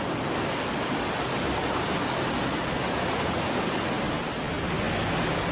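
Floodwater from a burst irrigation canal rushing steadily, a continuous even noise with no breaks.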